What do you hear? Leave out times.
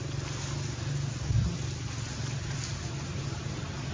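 Steady low engine hum of a motor vehicle running.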